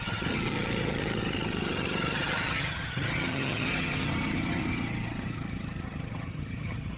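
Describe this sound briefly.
Jawa 42 motorcycle's single-cylinder engine pulling at low speed through deep mud ruts. The engine note rises and falls as the throttle is opened and closed, with a few brief dips as the rider eases off.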